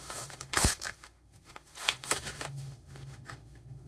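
A Hot Wheels blister pack being cracked open by hand: a sharp plastic snap just under a second in, then a run of crackling and clicking of plastic and card.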